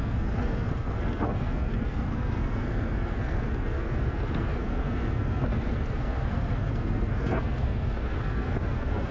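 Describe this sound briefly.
Wind buffeting the microphone and bicycle tyres rumbling on a dirt trail at about 25–30 km/h, with scattered knocks and rattles from the bike over bumps.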